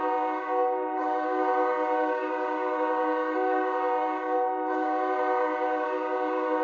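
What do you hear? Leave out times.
Ice hockey goal horn of the Austin Bruins: a loud, steady multi-note air-horn chord that starts abruptly and sounds without a break.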